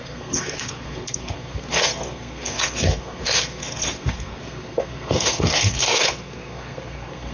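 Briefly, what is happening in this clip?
Cardboard soda-can case rustling, scraping and crackling in irregular bursts as kittens wrestle with it and shove it across the carpet.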